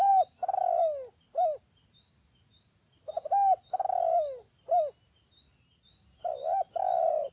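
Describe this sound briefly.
Spotted dove (tekukur) cooing.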